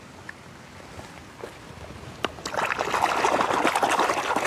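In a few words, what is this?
water splashing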